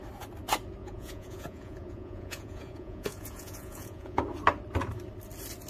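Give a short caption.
Cardboard packaging handled and opened, with scattered sharp clicks and knocks of the box and its lid.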